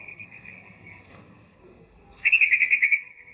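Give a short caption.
Yellow-vented bulbul singing.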